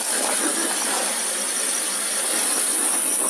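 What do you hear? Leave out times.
Steady high-pitched chirring of crickets or other insects in the summer evening field, with a few faint rustles.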